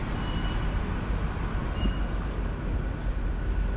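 Street traffic ambience: a steady low rumble of vehicles on the road, with two brief high peeps about a half and two seconds in.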